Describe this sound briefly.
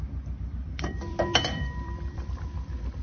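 Water poured from a plastic bottle into a pot of ham-bone broth.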